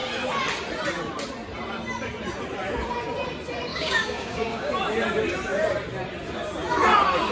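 Audience chatter in a large hall: overlapping voices, with louder shouts about three and a half seconds in and again near the end.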